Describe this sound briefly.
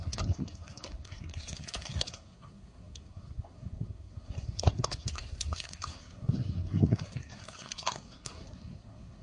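A rubber-gloved hand squelches and sloshes through a bucket of watery clay slurry, with irregular wet splashes and drips.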